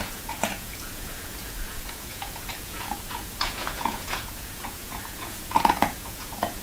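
American Staffordshire terrier puppy chewing food: faint, scattered small crunching clicks, with a louder cluster about five and a half seconds in.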